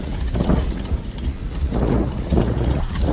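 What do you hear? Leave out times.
Mountain bike being ridden along a trail: wind rumbling on the action camera's microphone, with irregular rattles and knocks as the bike goes over bumps.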